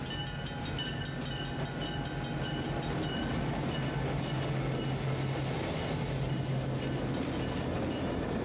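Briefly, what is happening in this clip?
Pan Am Railways diesel locomotives approaching a grade crossing, with a fast steady ringing, likely the crossing bell.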